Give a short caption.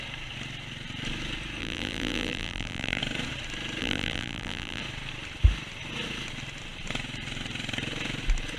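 Dirt-bike engine revving and pulling along a woodland trail.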